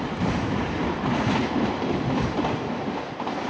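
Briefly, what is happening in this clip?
High-speed freight train running past at speed, its wagon wheels beating a fast, rhythmic clickety-clack over the rail joints.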